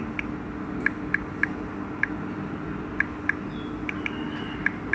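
Soft key-press clicks of typing on a smartphone's on-screen keyboard: about ten short ticks at an uneven typing pace, over a faint steady hum.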